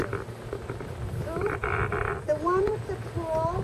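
A person's voice making short, indistinct sounds that glide up and down in pitch in the second half, after a brief burst of hiss about halfway through.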